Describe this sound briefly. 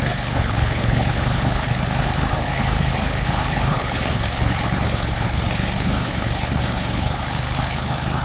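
Grillo Climber 10 AWD 27 ride-on brush mower's engine running steadily as it cuts through tall grass and weeds, with a steady high whine over the engine.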